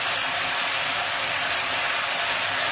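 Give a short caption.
Chicken rolls frying in a pan, sizzling with a steady hiss.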